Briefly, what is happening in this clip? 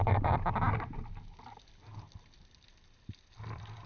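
Underwater sound heard through a submerged camera housing.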